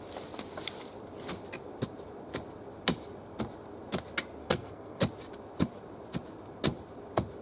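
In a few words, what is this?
footsteps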